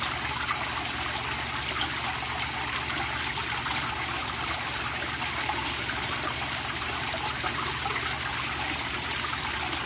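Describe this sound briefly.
Water pouring steadily from a pipe outlet and splashing into a koi pond.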